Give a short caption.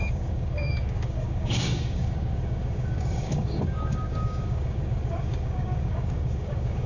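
Truck's diesel engine running steadily at low revs, heard from inside the cab.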